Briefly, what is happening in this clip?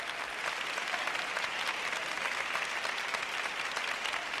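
Large crowd applauding. A few scattered claps start it.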